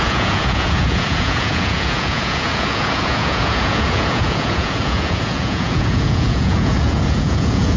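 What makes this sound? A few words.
ocean waves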